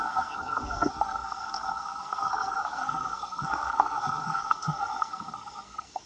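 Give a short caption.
Underwater, a steady hum of a few held tones with scattered clicks and knocks.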